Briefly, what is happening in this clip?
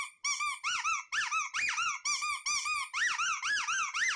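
Rubber squeaky toy squeezed over and over in quick succession, giving high squeaks that waver in pitch, with only brief pauses between them.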